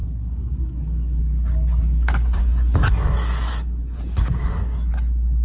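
Embroidery thread being drawn through taut fabric in several separate rasping pulls, as horizontal stitches are laid for a net base, over a steady low hum.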